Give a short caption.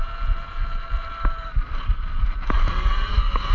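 Talaria Sting electric dirt bike riding.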